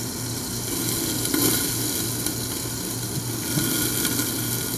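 Chicken browning in hot oil in a frying pan, a steady sizzle.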